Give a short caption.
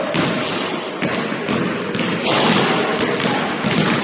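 Basketball game in a gym: the ball bouncing on the hardwood court again and again.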